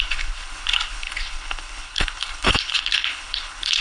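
Hands handling a clear plastic blister tray and its cardboard insert: irregular small plastic clicks and crackles.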